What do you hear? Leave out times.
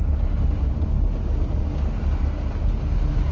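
Vehicle driving: steady road and engine noise.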